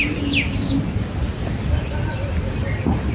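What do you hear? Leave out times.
Red-whiskered bulbul nestlings begging with rapid, high-pitched chirps while a parent feeds them at the nest.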